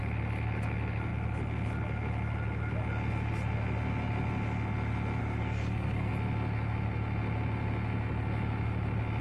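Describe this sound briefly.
Old Tata bus's diesel engine running steadily at low speed, a constant low drone heard from inside the cabin.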